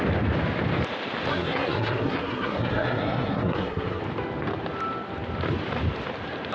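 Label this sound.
wind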